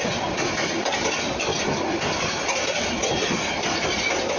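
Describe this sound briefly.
Bangladesh Railway intercity passenger coaches passing close by at speed: a steady, loud rush of wheels on the rails with faint repeated clicks from the rail joints.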